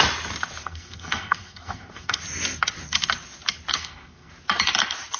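7/16 nut driver turning lock nuts onto their bolts in a steering column hub: faint, scattered small metallic clicks and ticks, with a quick run of clicks near the end. The nuts are being run down but are not yet fully tight.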